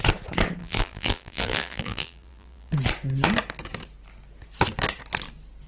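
Tarot deck shuffled by hand: a quick run of crisp card-edge slaps for about two seconds, a pause, then a few more slaps near the end.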